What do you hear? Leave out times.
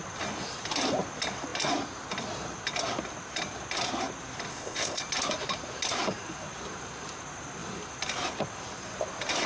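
Irregular knocks and clicks in clusters.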